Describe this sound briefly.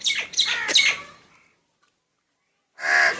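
A crow cawing repeatedly: four harsh caws in quick succession.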